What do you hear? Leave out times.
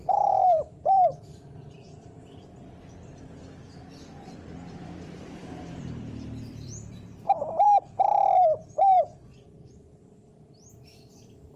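Spotted dove cooing.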